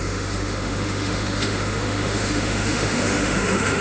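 Türk Fiat 70-56 tractor's diesel engine running steadily while it mows grass with a side-mounted rotary mower. It gets somewhat louder toward the end, with a high hiss from the mower growing in as the tractor comes closest.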